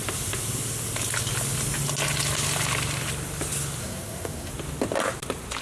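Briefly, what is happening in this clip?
Cut vegetables tipped into a pot of boiling water, with a plastic bag crinkling as it is shaken out.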